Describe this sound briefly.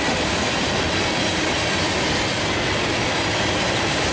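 Freight cars (tank cars and covered hoppers) rolling past close by: a steady rumble and clatter of steel wheels over the rail joints.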